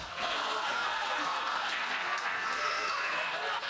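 A sudden bang or crash at the very start, then a studio audience laughing loudly without a break.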